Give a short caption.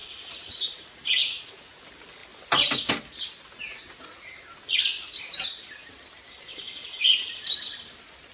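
Several wild birds chirping and whistling in quick clusters of short, high calls.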